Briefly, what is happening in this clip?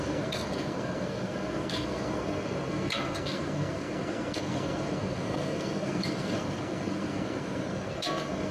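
A metal spatula stirring and scooping udon noodles and vegetables in a wok, with scattered sharp clinks as it strikes the wok, over a steady background hiss.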